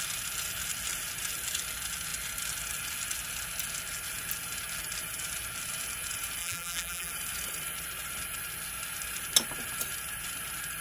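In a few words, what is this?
gas torch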